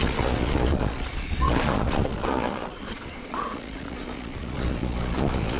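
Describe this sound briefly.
Wind buffeting the microphone and mountain bike tyres rolling over a dirt trail during a fast downhill ride, a loud steady rumble that eases briefly a few times.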